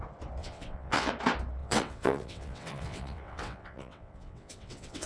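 Knocks and clanks of metal parts and tools being handled while a car's front end is taken apart, with a few louder knocks about a second and one and a half seconds in, over a low steady hum.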